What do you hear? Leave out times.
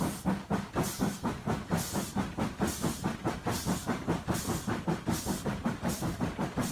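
Steam locomotive working hard, its exhaust beating in a fast, even rhythm.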